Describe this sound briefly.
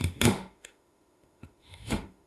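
Packaging of a boxed milk-chocolate bar rustling and crinkling as it is opened.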